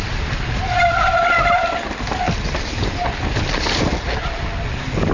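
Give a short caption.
Mountain bike descending a wet dirt trail: wind rumbling on the mounted camera's microphone, tyres running over mud and roots, and the bike rattling with frequent knocks.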